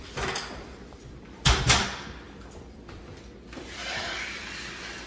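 A few knocks, the loudest a sharp pair about one and a half seconds in, then a drywall knife scraping down a drywall corner for about two seconds.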